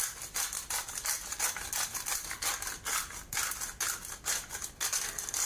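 Hand pepper grinder being twisted, grinding black peppercorns in a rapid run of crunching clicks, about three a second.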